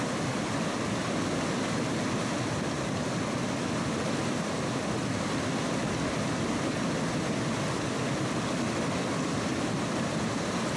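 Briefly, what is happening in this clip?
Mountain creek rushing over rocks through small rapids: a loud, steady rush of water with no breaks.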